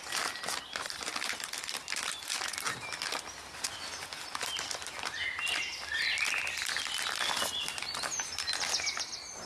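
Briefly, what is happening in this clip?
Birds chirping and singing, mixed with repeated crinkling and rustling of a plastic meat package as it is opened and handled.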